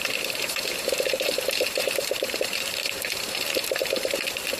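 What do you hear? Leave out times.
Underwater coral-reef crackle: a dense, steady stream of small sharp clicks.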